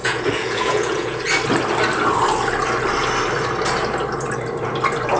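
Underwater water noise: steady sloshing and gurgling, with a low, even hum beneath it.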